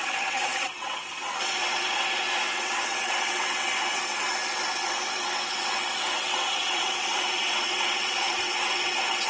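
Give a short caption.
Motorized toy train's small electric motor and plastic gears whirring steadily.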